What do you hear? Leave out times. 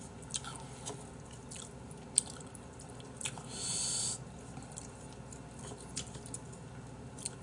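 Close-miked eating of Chapagetti black-bean noodles: wet chewing with scattered smacks and clicks.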